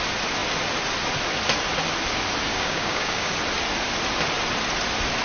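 A steady hiss of background noise, even throughout, with a few faint ticks.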